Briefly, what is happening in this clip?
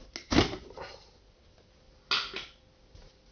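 A plastic jar and its screw-top lid being handled and set down: a few separate knocks and clacks.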